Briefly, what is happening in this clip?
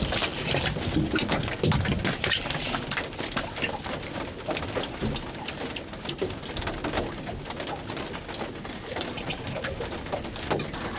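Steady rain.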